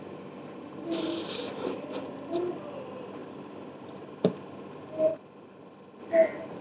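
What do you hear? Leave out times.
Eating by hand: fingers squishing and mixing rice with vegetable curry on a plate, with mouth sounds of eating and a scatter of short, sharp clicks and a few louder bursts.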